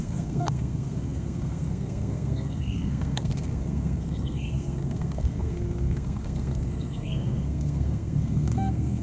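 Outdoor ambience: a steady low rumble with a few faint, short, high downward chirps spaced a few seconds apart, and an occasional light click.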